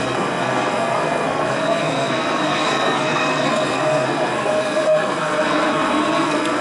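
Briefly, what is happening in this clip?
Trams rolling through a curve with steel wheels squealing on the rails, making held high-pitched tones over the rumble.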